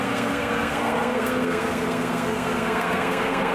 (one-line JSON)
{"title": "Porcen di Pedavena BL, Italia - Rally in Pedavena", "date": "2019-10-19 15:00:00", "description": "XXXVII Pedavena - Croce d'Aune, Campionato Italiano Velocità Montagna (Rally).\nDeafening noise of cars on the pass and the delicate sound of rain.\nSony PCM-D100", "latitude": "46.05", "longitude": "11.87", "altitude": "505", "timezone": "Europe/Rome"}